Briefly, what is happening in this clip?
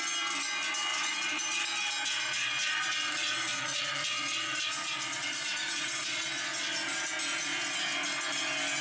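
Many large cowbells worn by a herd of walking cows, clanging continuously in a dense, overlapping jangle.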